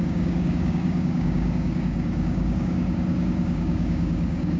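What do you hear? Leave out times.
First-generation Chevrolet Camaro convertible's engine idling steadily at low speed as the car rolls slowly by.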